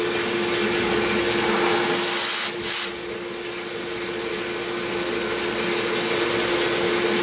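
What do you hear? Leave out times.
CNC milling machine's long end mill side-roughing a deep cut in a metal block at about 4,000 RPM under flood coolant: a steady spindle whine over the hiss of spraying coolant and flying chips.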